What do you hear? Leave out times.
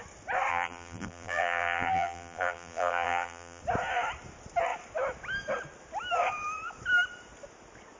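Hunting hounds baying on a scent trail: a string of short barks and yelps all through.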